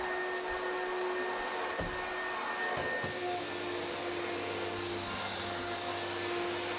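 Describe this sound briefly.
Oreck XL2 upright vacuum cleaner running with a steady motor whine.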